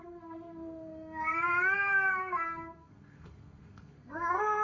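Domestic cat yowling. One long, drawn-out meow lasts about three seconds and swells louder in the middle, then comes a short pause, then another loud yowl starts near the end.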